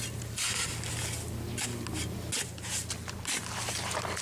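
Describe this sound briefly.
A long-handled digging tool chopping into hard, dry clay soil.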